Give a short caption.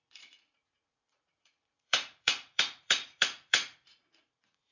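Blacksmith's hand hammer striking hot steel at the anvil, partly on a bolted guillotine-style tool's top die, while a tenon is forged on a bar.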